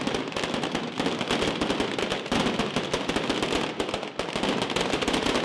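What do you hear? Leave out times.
A street-laid batteria alla bolognese of firecrackers going off.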